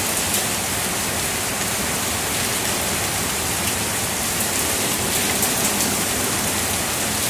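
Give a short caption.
Heavy rain falling steadily, a dense even hiss.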